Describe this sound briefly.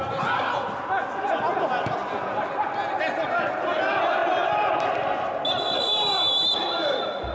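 Footballers shouting and calling to one another across an indoor hall, with the occasional thud of the ball being kicked.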